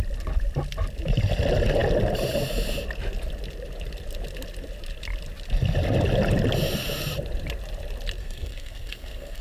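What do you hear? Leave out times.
A diver breathing underwater, probably through a scuba regulator.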